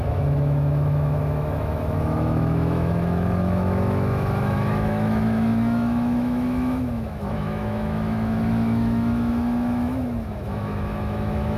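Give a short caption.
Caterham R400's four-cylinder engine at full throttle, heard from the open cockpit, revving up through the gears.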